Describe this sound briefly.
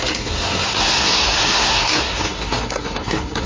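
Fabric rustling and crinkling as a plaid cloth front basket bag with a wire rim is handled and fitted to bike handlebars, with scattered sharp clicks from its frame and fastenings.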